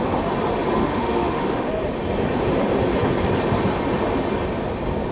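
Passenger train running out of a station: a steady rumble of its wheels on the rails, heard from the coach's open doorway.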